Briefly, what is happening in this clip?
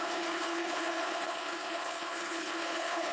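Electric scale model NH-90 helicopter in flight: a high whine from its electric motor and gearing over rotor noise.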